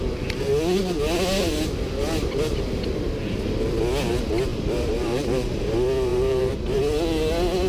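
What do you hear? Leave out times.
Youth motocross bike engine heard close up from the bike itself, revving up and dropping back again and again as the rider accelerates, shifts and shuts off around the dirt track.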